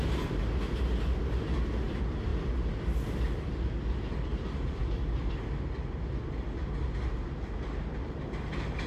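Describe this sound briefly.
R46 subway train pulling out of an elevated station, its wheels clattering over the rail joints.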